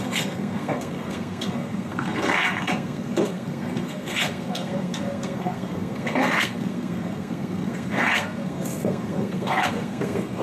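Turtle's claws scraping and scrabbling on the side and rim of a cardboard box in short scratchy bursts every second or two as it tries to climb out.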